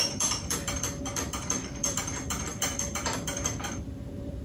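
Metal teaspoon stirring tea in a glass cup, clinking faintly against the side about four or five times a second, then stopping near the end.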